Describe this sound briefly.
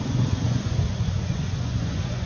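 A motor vehicle's engine running steadily nearby, a low even rumble.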